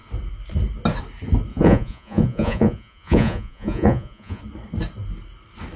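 A spoon scraping and knocking against a glass bowl as it stirs a thick, moist ground-meat mixture, in irregular strokes about once or twice a second.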